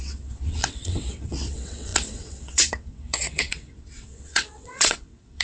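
About half a dozen sharp, irregular clicks and taps, roughly a second apart and loudest in the second half, from small tools and metal parts being picked up and set down on a wooden workbench.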